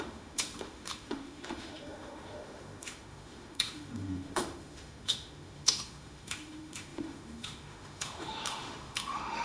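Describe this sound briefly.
Close-up eating sounds from a person chewing rice and chicken eaten by hand, with frequent sharp, wet lip smacks and finger-licking clicks.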